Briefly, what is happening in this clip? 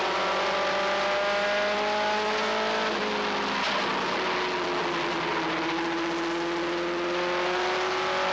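Race truck engine heard from inside the cab, running at racing speed. Its pitch climbs steadily under full throttle down each straight.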